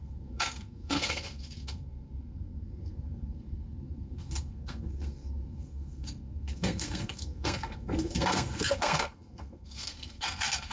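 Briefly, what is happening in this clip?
Empty brass cartridge cases clinking and jingling as a hand rummages through and scoops them from a tray. The clinking comes in short spells several times, with pauses between.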